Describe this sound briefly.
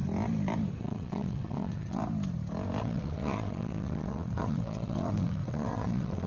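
ATV engine running close by as the machine rides a rough dirt trail, revving up and down over and over as the throttle is worked.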